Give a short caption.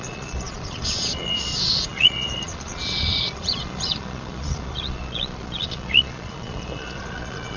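Golden-headed cisticola singing: harsh, high buzzes alternating with short, clear, tinkling notes, repeated again and again.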